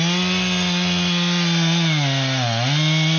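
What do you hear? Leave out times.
Gas chainsaw revving up and cutting hard maple.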